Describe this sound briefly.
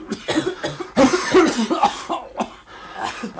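Repeated fits of coughing, one burst after another: a smoker's cough.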